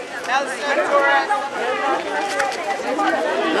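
Crowd of schoolchildren chattering, many voices talking over one another.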